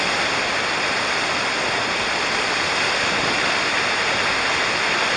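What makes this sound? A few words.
waterfall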